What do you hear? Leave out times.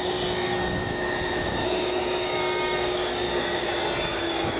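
RIDGID chop saw with a Diablo ferrous-metal blade cutting quarter-inch steel flat bar. First come clanks and clicks as the bar is set and clamped in the saw's vise.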